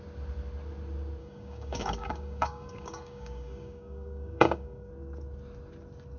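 A stainless steel bowl of sprat fish being handled: a few light clicks and knocks, then one sharp knock a little past halfway. A steady low hum runs underneath.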